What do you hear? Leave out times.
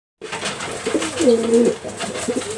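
Domestic pigeons cooing: a string of low coos that rise and fall in pitch.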